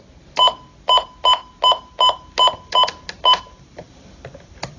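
RadioShack 12-262 weather radio beeping at each button press as its channels are stepped through: about nine short, high beeps, two or three a second, then a few faint clicks near the end.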